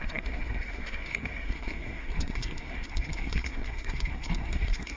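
Mountain bike rolling over a loose gravel and stone track, tyres crunching with many small clicks, over a low wind rumble.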